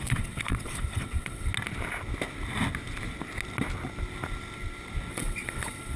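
Skis and ski gear clacking as a skier shuffles through a lift line: several sharp clacks in the first four seconds over a steady low rumble.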